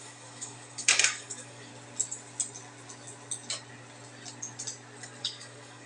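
Metal spatula and crockery clinking and clattering: a loud burst of clatter about a second in, then scattered light clicks, over a steady low hum.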